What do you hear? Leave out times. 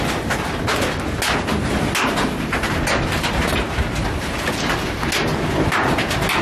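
Wood and charcoal cooking fire crackling.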